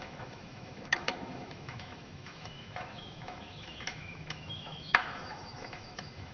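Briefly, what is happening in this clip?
Irregular sharp clicks and taps of a white cockatoo's beak working at wire mesh, a few at a time.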